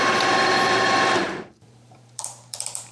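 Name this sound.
metal lathe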